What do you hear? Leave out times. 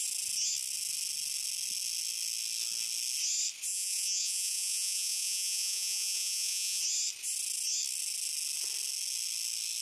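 Kuroiwa tsukutsuku cicadas (Meimuna kuroiwae) singing loudly.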